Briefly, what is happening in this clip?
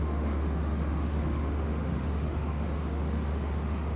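Water well drilling rig's engine and power unit running steadily on test, a loud drone with a deep low hum.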